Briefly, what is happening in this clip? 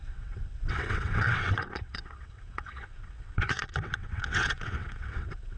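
Two bursts of crunching and scraping in packed snow, with sharp clicks.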